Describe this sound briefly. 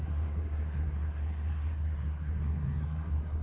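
1982 Checker Marathon's engine running and its tyres on the road while driving, heard from inside the cabin as a steady low drone.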